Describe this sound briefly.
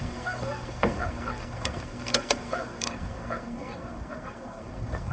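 Flock of geese honking, many short calls overlapping one another.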